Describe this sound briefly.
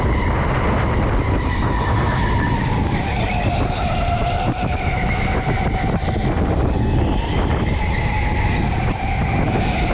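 Go-kart running on track, its motor giving a continuous whine that rises and falls in pitch with speed, over a steady low rumble.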